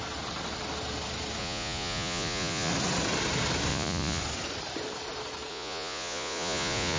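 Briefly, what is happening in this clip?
Pressure washer running, its pump motor humming under the hiss of the water jet spraying onto a car's body to rinse off snow foam.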